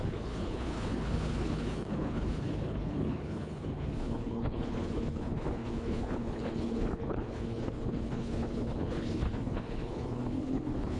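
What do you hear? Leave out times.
Outboard motor of a Highfield Sport 390 RIB running under way, its pitch stepping up and down a few times, with heavy wind on the microphone and water rushing past the hull.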